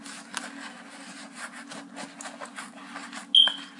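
Rustling and light clicks from a sneaker and its packaging being handled, with one short, high-pitched squeak about three and a half seconds in, the loudest sound.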